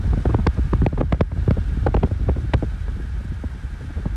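Wind buffeting the microphone: a heavy low rumble broken by many short crackles and pops.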